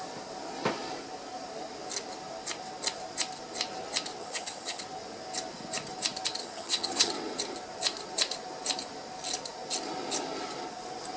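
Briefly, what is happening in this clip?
Grooming scissors and thinning shears snipping through a dog's curly facial fur. A few scattered snips come first.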